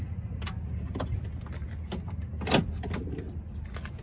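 Plastic interior door handle assembly being pushed into place in a pickup's steel inner door: a few light clicks and knocks as it seats, the sharpest a little under three seconds in, over a steady low rumble.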